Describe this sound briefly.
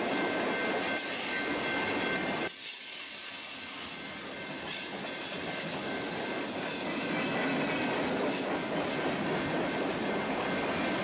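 Freight train cars rolling past at close range: a steady rumble of steel wheels on rail, with a thin high wheel squeal running through it.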